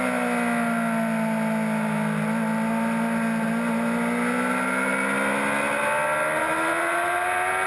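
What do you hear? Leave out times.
A 2006 Yamaha R6's inline-four engine revving hard at track speed, heard on board over a steady rush of wind.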